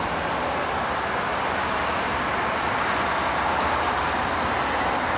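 A steady, even rushing noise with no change or distinct events.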